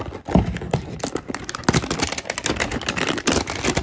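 A knock about half a second in, then a dense crackle of clear plastic wrapping being crinkled and pulled off a trading-card hanger box.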